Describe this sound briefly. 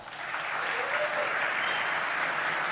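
Audience applauding a prize winner just announced.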